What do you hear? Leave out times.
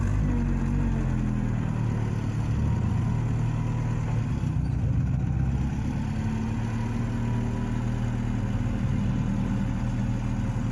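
Forklift engine running, rising and falling in pitch as it drives with a loaded pallet.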